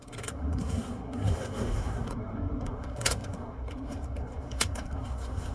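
Golf cart seat belt being handled: the webbing pulled out, with two sharp clicks of the belt hardware about a second and a half apart, over a steady low rumble.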